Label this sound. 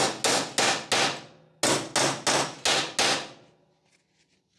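angle grinder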